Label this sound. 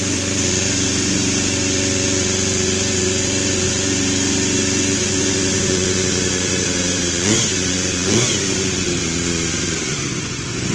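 motorcycle engine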